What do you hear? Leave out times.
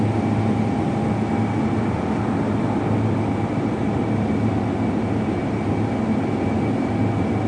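Steady drone of industrial machinery: a low hum with a few constant higher tones over a noisy rumble, unchanging in level.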